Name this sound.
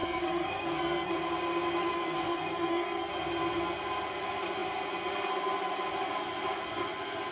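meat grinder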